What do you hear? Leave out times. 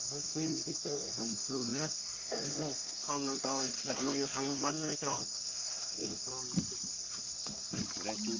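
A steady, high-pitched insect chorus, like crickets, buzzing without a break.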